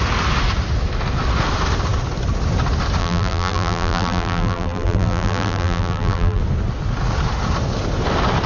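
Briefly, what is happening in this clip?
Wind buffeting the microphone of a camera carried by a downhill skier, a heavy low rumble, with the hiss of skis sliding and scraping over packed snow that rises and falls through the turns.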